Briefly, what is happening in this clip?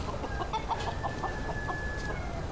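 Chickens clucking.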